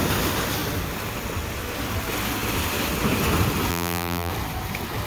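Small sea waves breaking and washing over the boulders of a rocky shoreline, a steady rushing surf, with wind rumbling on the microphone.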